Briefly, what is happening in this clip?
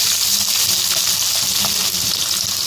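Chopped onions sizzling in hot cooking oil in a non-stick kadai.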